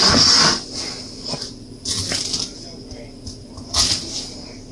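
Chef's knife cutting across pineapple spears on a plastic cutting board: a short hiss at the start, then a few faint knocks of the blade and one sharper knock on the board about four seconds in.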